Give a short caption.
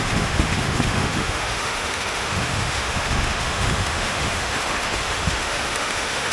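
Hail and heavy rain pelting a wet asphalt road, a dense, steady hiss of countless small impacts.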